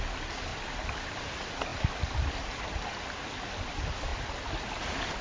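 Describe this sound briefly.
Shallow stream running over stones, a steady rush and burble of water.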